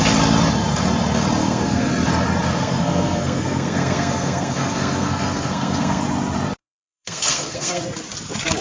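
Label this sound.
vehicle engine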